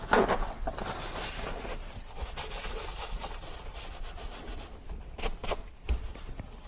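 Paper towel rubbing back and forth over a thin flat gasket on a wooden workbench, a rough scrubbing hiss lasting several seconds, followed by a few short knocks and rustles as the gasket is handled.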